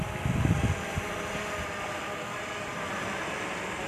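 Steady whirring hum of a small quadcopter drone in flight, with wind rumbling on the microphone, gustier in the first second.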